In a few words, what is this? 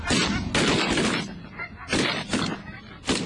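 geese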